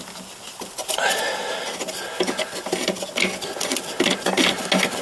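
Quick, irregular metal clicks and taps from work at a snowmobile's rear track adjuster as the track is slackened off. Sparse at first, then coming thick and fast from about halfway.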